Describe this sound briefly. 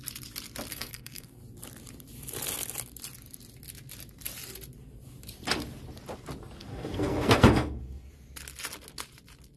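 Plastic microwave popcorn packets crinkling as they are handled and pushed one by one into a snack vending machine's spiral coil.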